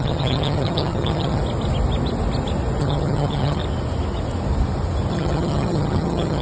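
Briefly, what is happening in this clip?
Ducklings peeping.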